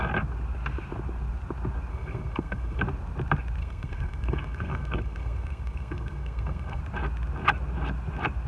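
Scattered light clicks and taps of a shift knob being handled and screwed onto the threaded shift lever adapter, over a low steady rumble.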